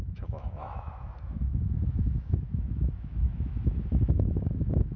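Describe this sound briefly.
Wind blowing across the microphone at the canyon rim: a loud, gusting low rumble that rises and falls, with a fainter rushing hiss above it.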